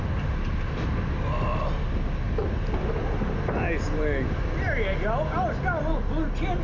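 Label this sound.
boat engine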